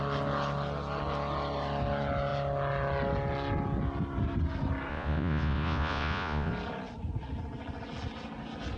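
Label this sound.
RC airplane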